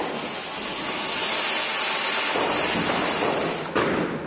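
Ground fountain firework (flower pot, anar) burning, spraying sparks with a loud, steady hiss. Two sharp jumps in level come near the end.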